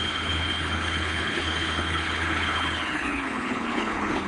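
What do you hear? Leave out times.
Passenger trains at a station platform. First a GWR Intercity Express Train runs past with a steady rolling noise and a high ringing tone from the wheels.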